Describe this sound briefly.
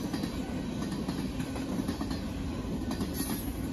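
Freight train cars rolling past close by: a loud, steady rumble of steel wheels on rail, with clacking as the wheels cross rail joints.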